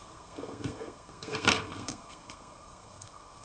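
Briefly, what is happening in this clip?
Plastic K'nex rods and connectors being handled and snapped together: scattered faint clicks and short clattering rustles.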